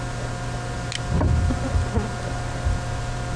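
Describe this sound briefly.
About six short, sharp computer-mouse clicks at irregular intervals, over a steady low electrical hum.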